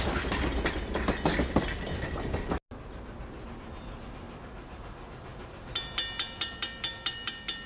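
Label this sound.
train bell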